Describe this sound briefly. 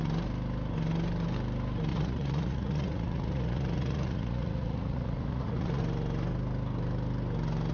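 Mini excavator's small engine running steadily under digging load, its pitch shifting up and down now and then.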